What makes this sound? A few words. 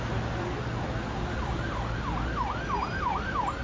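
siren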